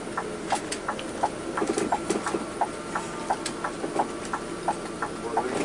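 Bus turn-signal flasher ticking steadily, about three ticks a second, as the bus turns, over a low hum of engine and road noise in the cab.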